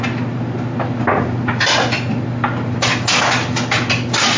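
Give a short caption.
LG Mega Capacity clothes dryer running with a steady low hum, its drum tumbling a load of stuffed animals, with irregular clicks and knocks as the load falls against the drum and door.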